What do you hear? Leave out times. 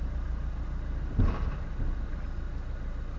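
Narrowboat diesel engine running steadily at cruising speed, a constant low hum.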